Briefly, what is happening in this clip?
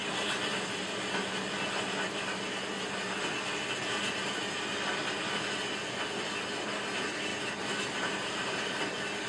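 Burner of a small metal-melting furnace running with a steady rushing noise and a constant low hum.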